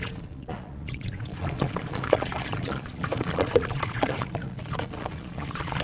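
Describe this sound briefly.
Water sloshing and splashing in a tub as hands dunk, squeeze and crumble a dry red dirt cake, with gritty crackling as the dirt breaks apart in the water.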